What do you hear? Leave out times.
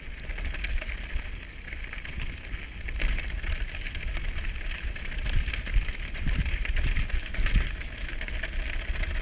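Mountain bike ridden down a rocky dirt trail: tyres crunching and crackling over loose gravel and stones, with sharp knocks and rattles as the bike hits bumps and a low rumble underneath.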